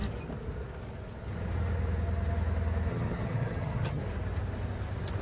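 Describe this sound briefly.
Scania V8 truck engine, heard from inside the cab, pulling under throttle.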